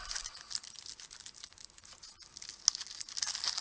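Fingers handling a clear plastic atomizer tank fitted with rubber seals, making a light crackling rustle with scattered small ticks and one sharper tick about two and a half seconds in.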